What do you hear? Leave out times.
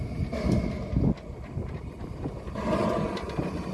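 Hunslet narrow-gauge steam locomotive (built 1906) moving slowly past at close range, with a few sharp knocks from its wheels and motion.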